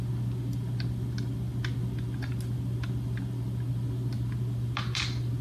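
Scattered light plastic clicks and taps as hands fit a small piece onto a plastic toy dinosaur, with one sharper click about four and a half seconds in. A steady low hum runs underneath.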